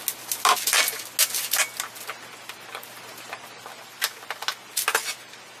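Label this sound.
desoldering gun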